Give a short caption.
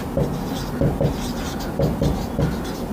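Marker pen writing on a whiteboard: a string of short, irregular taps and strokes as letters are formed, faint.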